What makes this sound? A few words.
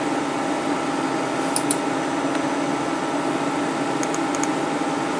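computer fan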